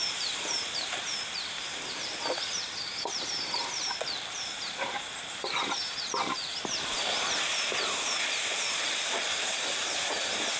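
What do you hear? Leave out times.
Birds chirping against a quiet background.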